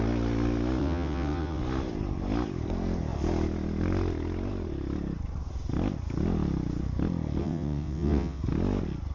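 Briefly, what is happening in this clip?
Dirt bike engine revving up and down repeatedly as it climbs and rides a grassy trail under load.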